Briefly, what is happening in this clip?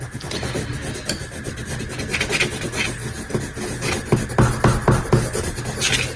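A marker tip scratching and rubbing across marker paper in repeated coloring strokes.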